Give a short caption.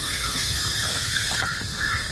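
Forest ambience: a steady, high insect drone with many short, repeated bird chirps throughout, and a few faint knocks of a knife cutting a cabbage on a wooden chopping block.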